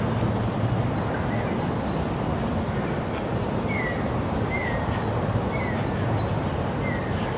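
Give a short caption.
Birdsong.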